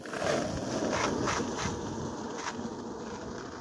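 Skateboard wheels rolling over rough parking-lot asphalt: a steady rumble that slowly fades as the board rolls away.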